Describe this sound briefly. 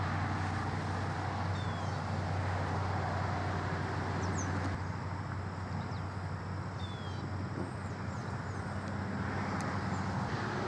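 Steady vehicle and road-traffic noise.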